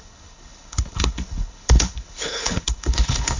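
Computer keyboard keys being typed: a few keystrokes, a pause of about a second, then quick runs of key clicks.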